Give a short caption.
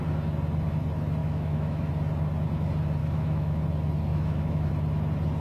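Sidewalk tractor with a front-mounted snowblower running steadily as it clears snow: an even, low engine drone.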